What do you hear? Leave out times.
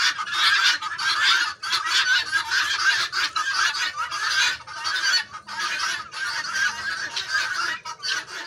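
A flock of helmeted guineafowl calling continuously, a dense chatter of rapid repeated notes from many birds at once.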